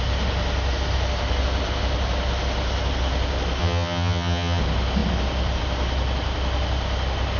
EC-1 pneumtic hammers 4
EC-1/Lodz